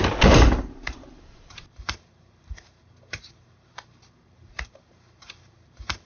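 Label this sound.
footsteps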